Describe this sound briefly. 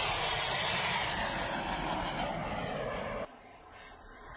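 Radio-controlled model jet flying by.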